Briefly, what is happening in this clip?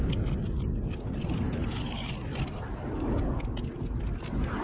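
Wind buffeting the microphone while skating: a steady, heavy low rumble with many short clicks and ticks scattered through it.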